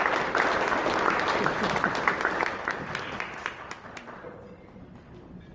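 Audience applauding: dense clapping that thins out and fades away about four seconds in.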